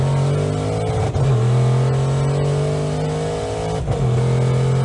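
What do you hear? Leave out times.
Turbocharged 363 stroker small-block Ford V8 at full throttle through a quarter-mile drag pass, heard from inside the car. It leaves the line with a rapid crackle.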